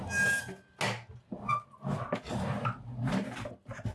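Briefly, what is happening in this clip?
Handling noises from a 1992 Williams Fish Tales pinball machine being taken apart: the wiring loom rustling and scraping, and parts of the playfield and cabinet clunking and clicking at irregular moments.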